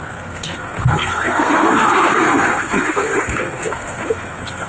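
Water surging on a rocky shore, a soft wash that swells about a second in and fades a few seconds later, with a few faint knocks.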